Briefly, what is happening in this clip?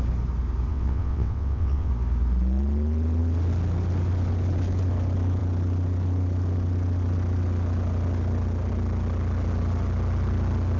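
Barrows Bearhawk's piston engine and propeller running at low power through touchdown and the rollout on a grass strip, heard inside the cabin.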